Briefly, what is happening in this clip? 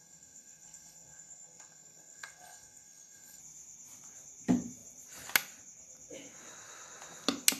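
Scattered short knocks and clicks as hands handle an opened portable FM radio, its case, circuit board and wiring, over a steady high-pitched chirring in the background.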